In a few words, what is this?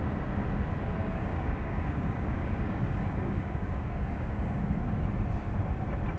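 diesel train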